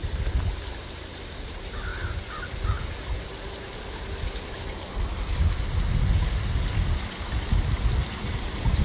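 Water trickling and running as in a small stream, a steady wash with an uneven low rumble, with a few brief distant bird calls about one and a half to two and a half seconds in.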